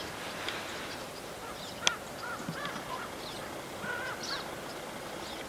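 Birds calling in the woods: a scatter of short, faint chirps. A single sharp click about one and a half seconds in.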